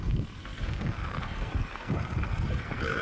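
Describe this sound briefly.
Wind buffeting the microphone and the low rumble and rattle of a mountain bike riding fast down a rough dirt trail.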